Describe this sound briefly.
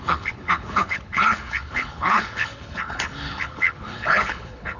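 Domestic ducks quacking and chickens calling.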